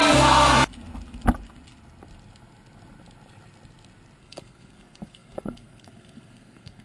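Underwater sound through a camera housing. A loud, even rush of noise lasts about a second and stops abruptly, then gives way to a faint crackle with scattered sharp clicks.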